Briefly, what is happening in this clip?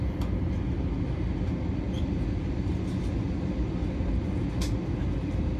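Steady rumble of an Airbus A320 cabin, engine and airflow noise, with a few short sharp clicks.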